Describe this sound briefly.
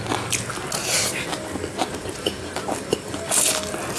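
Close-miked eating of forkfuls of chow mein noodles: wet chewing and lip smacks with many small clicks, and slurps of noodles.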